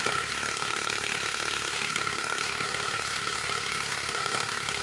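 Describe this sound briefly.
Corded Sawzall reciprocating saw cutting through a timber post, starting at once and running at a steady speed with a constant whine.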